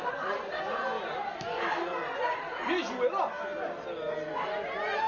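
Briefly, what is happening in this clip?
Several voices of people at a football match talking and calling out over one another.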